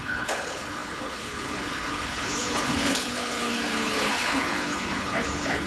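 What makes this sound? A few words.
metro train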